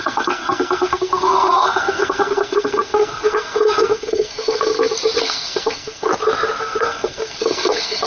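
Two-stroke fuel mix being poured into a Poulan Pro chainsaw's fuel tank on its first fill-up, glugging and gurgling in a rapid, uneven flutter.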